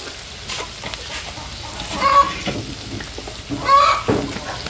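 A chicken clucking, a short burst of calls about two seconds in and another about four seconds in, over a faint sizzle of chilli and garlic frying in a wok.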